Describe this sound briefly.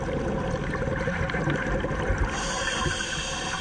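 Scuba diver breathing through a regulator underwater.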